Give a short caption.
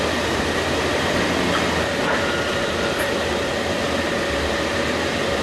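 Steady hum and noise of assembly-line machinery.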